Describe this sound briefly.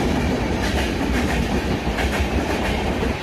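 An express train passing through a station at speed: its horn sounds briefly.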